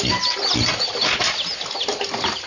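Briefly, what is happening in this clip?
Chickens clucking and moving about, with many short knocks and taps.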